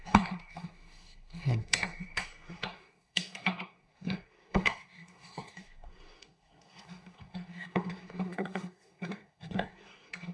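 Wrench clinking and scraping on the magneto rotor's 14 mm nut as it is tightened, with a wooden block wedged against the rotor to stop it turning; irregular metallic clicks and knocks.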